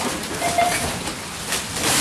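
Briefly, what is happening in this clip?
Supermarket checkout barcode scanner beeping.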